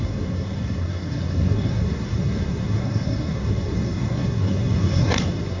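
Golf club striking the ball on a tee shot: a single sharp click about five seconds in, over a steady low background hum of the course.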